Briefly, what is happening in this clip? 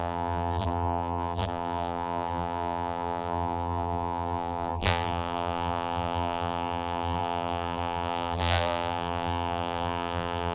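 Irish Rail 8100 class DART electric train standing at the platform, its onboard equipment humming steadily with several fixed tones.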